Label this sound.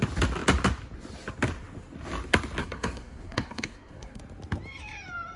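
cat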